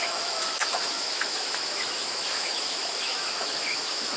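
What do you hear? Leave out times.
Steady high-pitched insect drone, with scattered short clicks and chirps over it.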